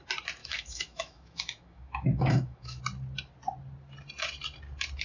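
Crinkling and clicking of a plastic chimichurri seasoning packet being handled and emptied over a bowl of flour and polenta: a run of light, irregular crackles, with one louder knock about halfway through.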